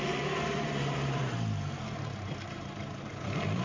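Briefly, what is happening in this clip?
Vintage car's engine running with the revs held.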